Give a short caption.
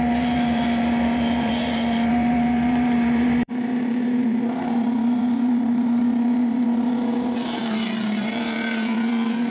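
A woodworking machine (jointer with a saw blade) running with a steady hum.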